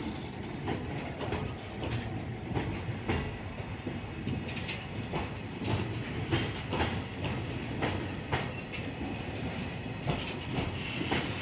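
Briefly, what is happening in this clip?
Container flatcars of a fast freight train rolling past close by, the wheels clattering over the rail joints in a rapid clickety-clack over a low rumble.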